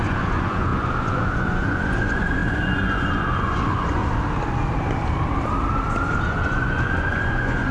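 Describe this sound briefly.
Emergency vehicle siren sounding a slow wail.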